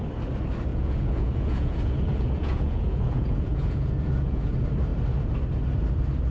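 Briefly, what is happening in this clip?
Steady, loud rumble of a car driving along a dirt road, heard from inside the cabin.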